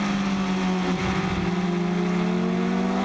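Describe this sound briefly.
Sport motorcycle engine heard from on board at speed, pulling up and easing off in turn.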